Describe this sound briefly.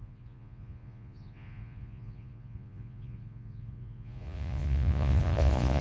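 Tejas Express hauled by twin WDM3D diesel locomotives passing at full speed.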